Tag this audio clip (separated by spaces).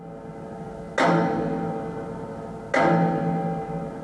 metal sustain